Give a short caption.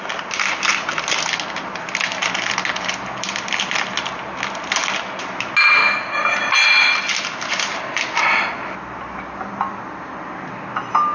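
Cardboard cookie box and plastic-wrapped cookies being handled: scattered crinkles, rustles and light taps.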